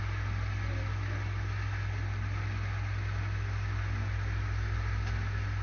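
Steady low electrical hum with faint background hiss, and one faint tick about five seconds in.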